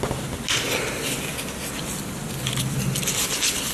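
Small carving knife scoring a line into a green-wood spoon: faint, short, crisp cutting scrapes, with one sharp click just before a second in and a run of quick little cuts near the end.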